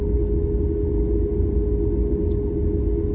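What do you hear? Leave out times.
Cabin noise of a flydubai Boeing 737 taxiing: the jet engines running at low taxi thrust as a steady low rumble, with a steady hum over it.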